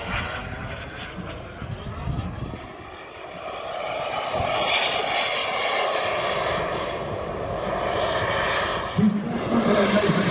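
Engine of a radio-controlled model jet aircraft flying a display. The engine noise dips about two and a half seconds in, then swells again as the model comes closer.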